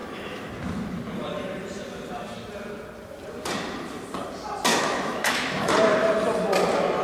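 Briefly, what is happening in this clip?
Tennis ball hit with rackets and bouncing on an indoor court in a large reverberant hall.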